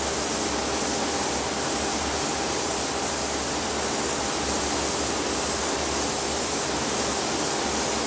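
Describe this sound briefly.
Gravity-feed paint spray gun hissing steadily as it sprays clear coat onto a plastic car grille, with a faint steady hum underneath.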